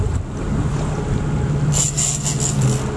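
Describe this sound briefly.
Boat engine running at idle, a steady low hum that fades in and out.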